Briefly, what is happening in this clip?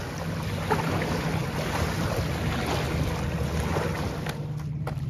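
Wind blowing across the phone microphone, with irregular footsteps crunching on a sandy gravel trail and a low steady hum underneath.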